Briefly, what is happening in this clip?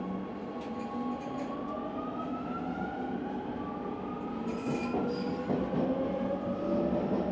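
Rome Metro Line A train heard from inside the car.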